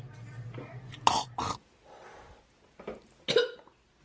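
A person coughing in short, sharp bursts: two close together about a second in and two more near the end, with a few words between.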